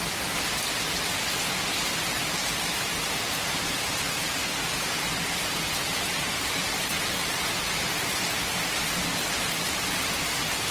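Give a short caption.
Steady heavy rain: an even, unbroken hiss with faint scattered drop ticks.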